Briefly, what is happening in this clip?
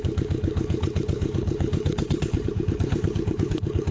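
Small boat engine running steadily at cruising speed, a fast, even putter that does not change.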